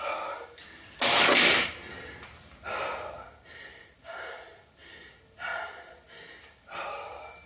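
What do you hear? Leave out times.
A woman breathing hard and out of breath after a round of jump rope.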